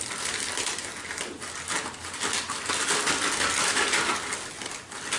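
Strawberries being mashed by hand inside a plastic zip-top bag with soapy salt-water extraction liquid: the bag crinkling and the pulp squelching as a dense, irregular run of small crackles.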